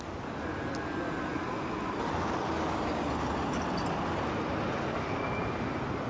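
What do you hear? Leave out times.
City road traffic: a steady wash of passing cars, with voices now and then. The sound changes abruptly several times where shots are cut together.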